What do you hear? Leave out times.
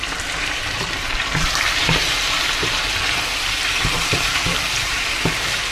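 Raw chicken pieces and diced red onion sizzling in oil in a frying pan as they are stirred.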